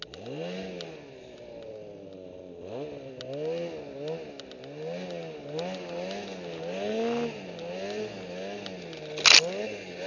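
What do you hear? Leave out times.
Snowmobile engine being throttled on and off as it rides through the snow.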